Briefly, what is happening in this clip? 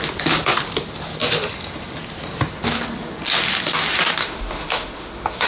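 A cardboard parcel being opened and unpacked by hand: irregular sharp crackles and rustles as packing tape is pulled off and plastic and paper packaging are handled.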